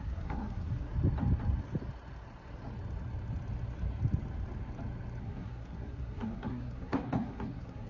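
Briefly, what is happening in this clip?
Ford F750 truck engine running steadily, powering the hydraulics of a truck-mounted boom as it is raised and lowered.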